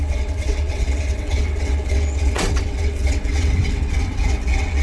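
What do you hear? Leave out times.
350 cu in Chevrolet V8 with a 282 cam, idling steadily through a Magnaflow dual exhaust.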